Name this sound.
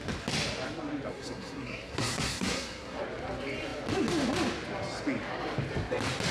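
punches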